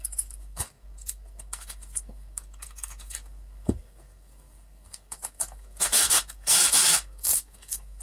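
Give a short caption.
Handling noises from a vacuum cleaner motor being taken apart by hand.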